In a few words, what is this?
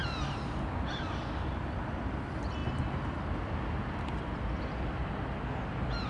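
gull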